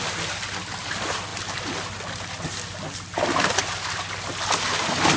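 Water splashing and sloshing as a wet cast net is hauled and gathered in shallow water, growing louder about three seconds in. A steady low hum runs underneath.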